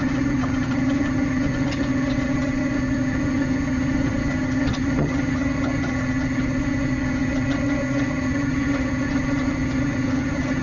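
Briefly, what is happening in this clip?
Tow truck's engine and hydraulic winch running steadily under load while winching a car up out of a ditch.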